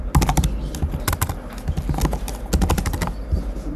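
Typing on a computer keyboard: quick runs of key clicks in a few bursts, near the start, about a second in and again around three seconds in.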